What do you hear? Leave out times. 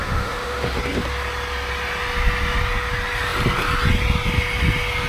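Vacuum cleaner running steadily with a constant hum, drawing air through a long extension hose held into an RV rooftop air conditioner to suck out the pieces of a mud dauber nest jamming its fan. A few short knocks come through.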